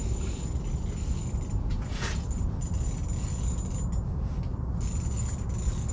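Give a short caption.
Steady low rumble with a few light clicks and rattles from a fishing reel and tackle being handled.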